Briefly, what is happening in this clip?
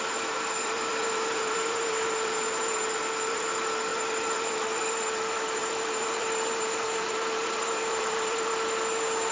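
Cuisinart electric hand mixer running steadily, its beaters whipping egg yolks and sugar in a glass bowl: a constant motor whine with a whirring hiss.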